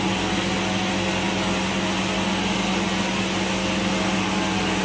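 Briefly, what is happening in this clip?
Circular knitting machine running steadily.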